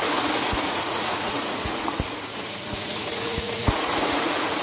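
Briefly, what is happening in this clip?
Bissell Power Force Helix upright vacuum running over carpet and sucking up loose plastic beads, which rattle and click through the nozzle.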